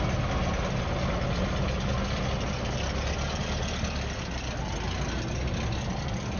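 Steady running noise of vehicle engines idling, with faint voices in the background.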